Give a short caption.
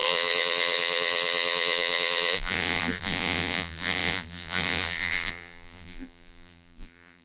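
Airsoft rifle firing on full auto in repeated bursts.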